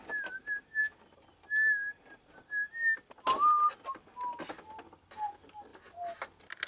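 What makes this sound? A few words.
whistling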